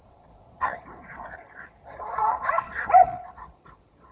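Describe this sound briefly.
Dogs barking in play: a Keeshond and a Boston Terrier.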